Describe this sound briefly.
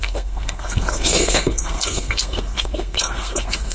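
Close-up eating sounds.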